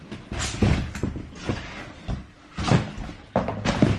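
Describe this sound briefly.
Trainers and cardboard shoe boxes being handled: irregular knocks and thumps mixed with short rustling noises.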